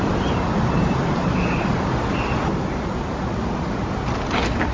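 Steady low rumble of outdoor background noise, with a couple of light clicks near the end.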